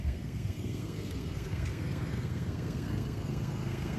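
Wind buffeting the microphone: a steady low, gusty rumble.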